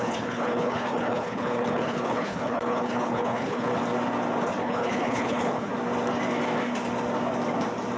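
Treadmill running under a walker: a steady motor hum with belt and deck noise and the thud of footfalls, a little loud on its concrete floor.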